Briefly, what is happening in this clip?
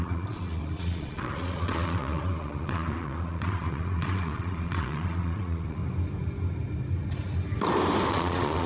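Tennis ball bounced on an indoor hard court.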